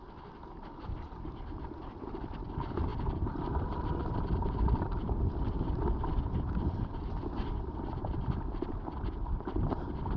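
Mountain bike riding over a rough trail, recorded on the bike: wind buffeting the microphone and tyre rumble, growing louder about two and a half seconds in, with a constant clatter of small knocks and rattles.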